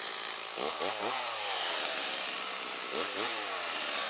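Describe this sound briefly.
Stihl MS 440 two-stroke chainsaw running hard.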